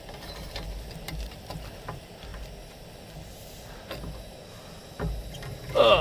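Light metallic clicks and clinks of steel tongs and a wire fish-grilling basket being opened and handled, over a faint low rumble. A brief vocal sound near the end.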